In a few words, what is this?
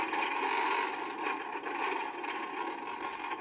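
roller coaster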